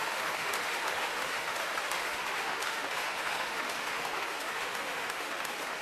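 Concert-hall audience applauding, a dense steady clapping that begins to die down near the end.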